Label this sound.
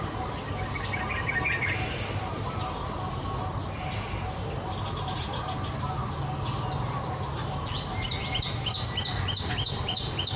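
bird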